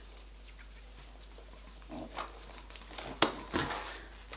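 Latex modelling balloons squeaking and rubbing against each other as two balloon ends are knotted together by hand. The squeaks start about two seconds in, with a few sharp clicks in the middle.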